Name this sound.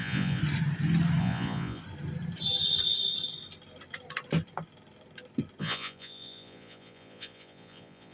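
car stereo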